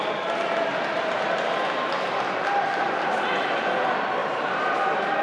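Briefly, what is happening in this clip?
A man talking over a public-address system, with a steady background of crowd and rink noise.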